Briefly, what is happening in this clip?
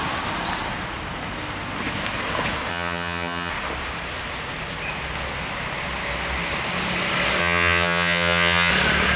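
Steady road-traffic noise.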